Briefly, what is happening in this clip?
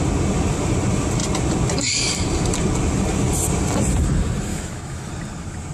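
Car heard from inside the cabin: a heavier rumble of the car moving.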